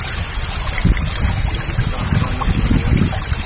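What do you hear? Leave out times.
Water trickling steadily through a concrete drainage culvert.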